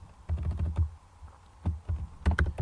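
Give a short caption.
Computer keyboard typing.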